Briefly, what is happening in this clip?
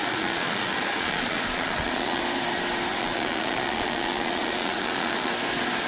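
Abrasive blasting cabinet running.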